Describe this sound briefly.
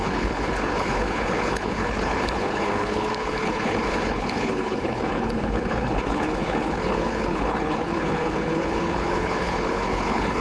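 Sport modified dirt-track race car's V8 engine running hard under race load, heard from inside the cockpit. Its pitch rises and falls over and over as the throttle goes on and off through the turns.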